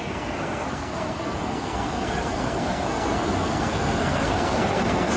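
Shallow mountain creek rushing over rocks and small rapids, a steady hiss of running water that grows gradually louder.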